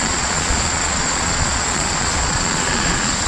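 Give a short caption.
Steady chorus of insects, a continuous high-pitched drone, over a low background rumble.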